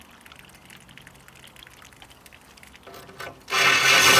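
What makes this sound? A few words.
drill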